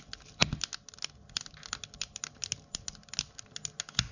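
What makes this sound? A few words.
wood fire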